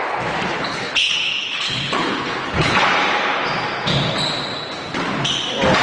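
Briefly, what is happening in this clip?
Squash rally.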